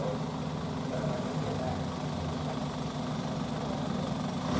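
A vehicle engine idling steadily, getting a little louder near the end.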